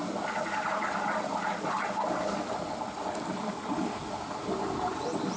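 Water running and gurgling steadily in the pool of an American beaver enclosure.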